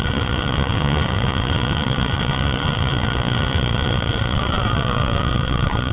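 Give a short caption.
Single-cylinder dual-sport motorcycle engine running at a steady cruise on a dirt trail, with rushing wind and road noise underneath.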